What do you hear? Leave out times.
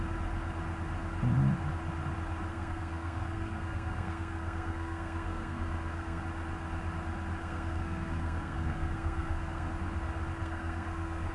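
Steady low background hum with a faint constant tone, the microphone's room noise while nothing is said.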